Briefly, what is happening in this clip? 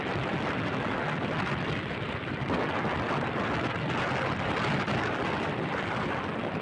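Loud, steady wind noise buffeting the microphone of a moving vehicle on the road.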